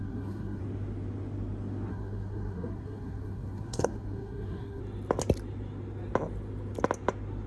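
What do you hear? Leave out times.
Raw chicken pieces dropped by hand into a stainless steel bowl.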